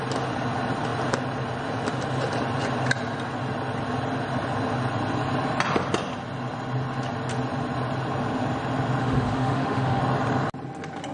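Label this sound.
electric kettle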